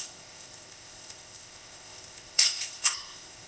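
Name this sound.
spatula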